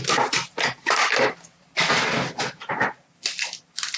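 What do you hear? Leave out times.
Upper Deck Artifacts hockey card packs being torn open and the cards handled: irregular crinkling and tearing of pack wrappers and rustling of cards, in uneven stretches.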